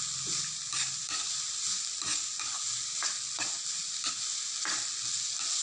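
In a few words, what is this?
frying vegetables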